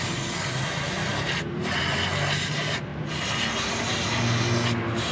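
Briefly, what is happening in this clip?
Aerosol cleaner spray can with a straw nozzle hissing in long bursts, broken by many brief pauses, as it is sprayed onto the oil-soaked distributor mounting of an engine to wash away leaked oil.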